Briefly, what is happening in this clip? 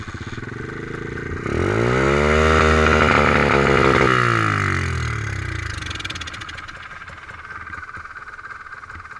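Stomp pit bike's small single-cylinder four-stroke engine idling steadily.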